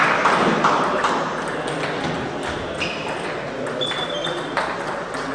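Table tennis ball clicking off bats and tables in quick strikes, echoing in a large sports hall, with voices in the background.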